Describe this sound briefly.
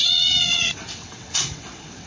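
Domestic cat meowing: three loud, high, drawn-out meows close together.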